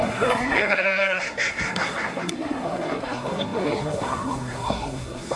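Sheep bleating in a barn pen, with a pitched call about half a second in, over several people's voices talking and laughing.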